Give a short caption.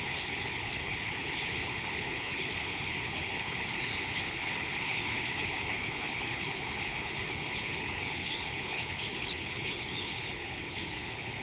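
Outdoor savanna ambience.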